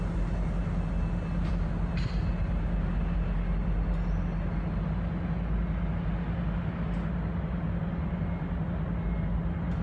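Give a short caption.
Steady low rumble of diesel trains at a station platform.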